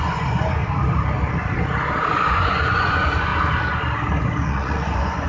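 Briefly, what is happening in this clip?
Motorbikes riding in a group at street speed: steady wind rumble on the microphone over engine and road noise.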